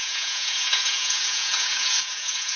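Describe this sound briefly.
Tiger shrimp frying in butter and garlic in a stainless steel skillet: a steady sizzling hiss with scattered small crackles.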